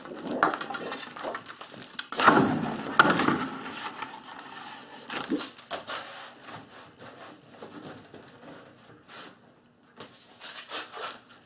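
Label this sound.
table saw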